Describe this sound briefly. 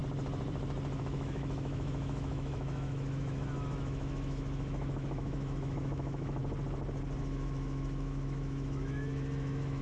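Helicopter running steadily: a loud, unbroken engine and rotor noise with a constant low hum that doesn't rise or fall.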